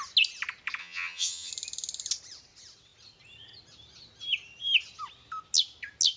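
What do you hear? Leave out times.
Songbird singing.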